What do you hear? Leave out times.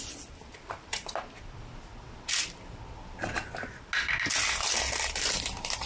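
Small plastic bags of diamond-painting drills crinkling as they are handled, with clicks of small plastic drill containers, in short irregular bursts.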